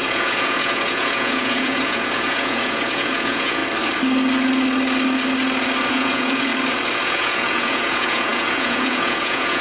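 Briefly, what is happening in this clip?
Small metal lathe running with steady motor and gear noise while a turning tool trims a thumb screw held in a collet to length.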